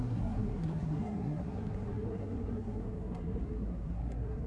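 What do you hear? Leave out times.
A car engine starts suddenly and settles into steady running, a low rumble with an even engine tone.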